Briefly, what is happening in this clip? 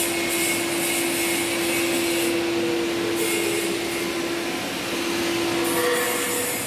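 Steady machine hum: one constant mid-pitched tone over a noisy drone.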